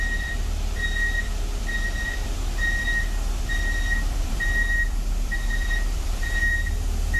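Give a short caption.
Water tanker truck reversing, its diesel engine running low and steady.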